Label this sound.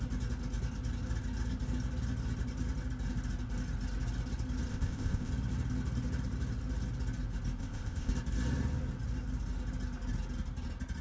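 car engine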